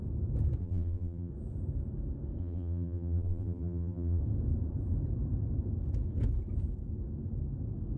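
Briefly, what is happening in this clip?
Car driving along a road, heard from inside the cabin: a steady low rumble of engine and tyre noise, with a few faint sharp clicks.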